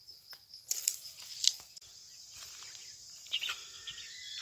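Steady high insect buzz, with a few short, sharp sounds about one second and 1.5 seconds in.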